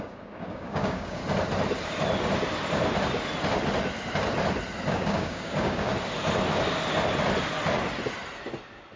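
JR East E231-series electric multiple unit passing at speed over a steel girder bridge, its wheels clacking over the rail joints in a steady run of clacks. It grows loud about a second in and fades away as the last cars go by near the end.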